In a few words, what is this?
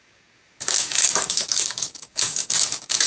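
foil wrapper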